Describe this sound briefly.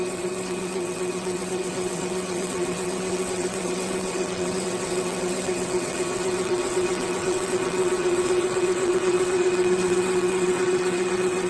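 Automatic napkin paper making machine running steadily, a continuous mechanical hum with a low drone and a higher steady tone above it.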